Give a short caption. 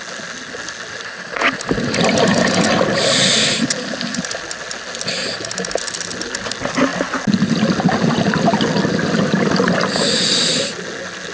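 A scuba diver breathing through a regulator, heard underwater.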